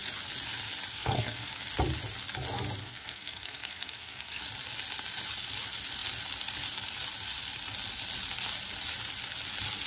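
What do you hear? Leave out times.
Green beans and crumbled toor dal sizzling as they stir-fry in a nonstick pan, stirred with a silicone spatula.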